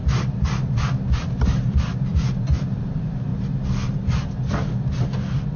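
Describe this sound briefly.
Knife strokes cutting vegetables (potatoes or carrots) on a cutting board.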